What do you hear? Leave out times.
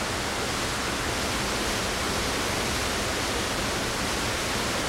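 Steady, even rushing of falling water from waterfalls in a rock canyon.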